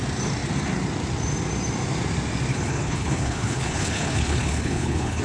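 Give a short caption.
D19E diesel locomotive running light through a level crossing: a steady low engine rumble.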